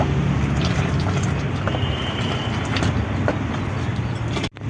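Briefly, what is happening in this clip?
A steel ladle stirring and dipping milky noon chai in a steel pot over a steady hiss.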